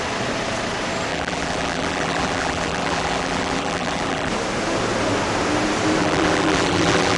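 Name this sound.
tram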